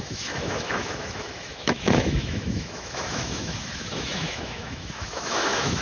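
Small waves washing on a stony shore with wind on the microphone, and two sharp clicks close together about one and a half seconds in as fishing tackle is handled near the microphone.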